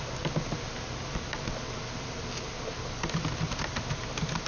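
Typing on a computer keyboard: a few scattered keystrokes, then a quicker run of key presses in the second half.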